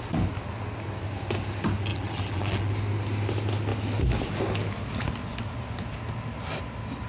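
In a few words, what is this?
handling noise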